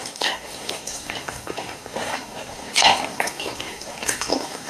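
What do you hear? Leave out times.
Close-up eating sounds of people chewing soft food taken by hand, with small wet smacks and clicks.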